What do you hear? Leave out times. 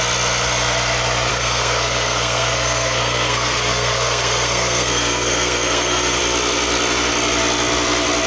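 Ryobi 18V cordless fogger's battery-powered motor running steadily while it sprays a mist: a continuous, even machine hum made of several steady pitched tones.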